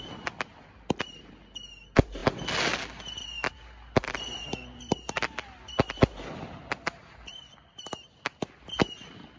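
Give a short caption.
Fireworks going off in quick succession: sharp bangs and pops throughout.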